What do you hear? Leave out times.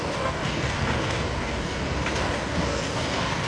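Demolition in progress: a long-reach demolition excavator's hydraulic crusher jaw crunches through a concrete building, with the machine's engine running and concrete and debris cracking and falling.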